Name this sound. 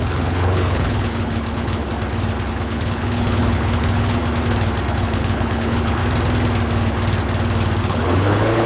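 lawn mower engine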